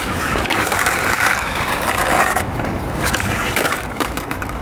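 Skateboard wheels rolling over smooth concrete for a couple of seconds, then a few sharp clacks of the board hitting the ground near the end during a flip-trick attempt.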